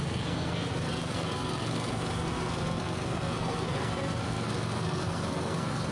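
Small boat's motor running steadily at an even speed, heard from on board.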